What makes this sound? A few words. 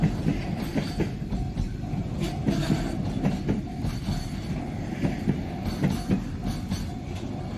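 train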